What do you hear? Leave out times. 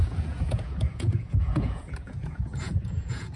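Cordless drill boring holes through the car's sheet-metal floor for a shifter mount. Light ticks and scrapes come first.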